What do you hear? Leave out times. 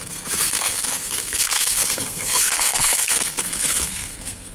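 Plastic bubble wrap being handled and pulled open, crinkling and rustling in bursts with sharp crackles.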